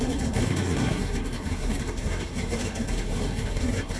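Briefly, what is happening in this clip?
Engine of a lowered early-1950s Chevrolet two-door sedan running as the car rolls slowly past at low speed.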